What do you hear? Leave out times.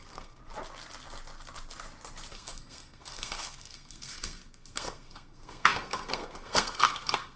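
Upper Deck hockey card box and foil packs being torn open and handled: crinkling and tearing of wrappers and cardboard.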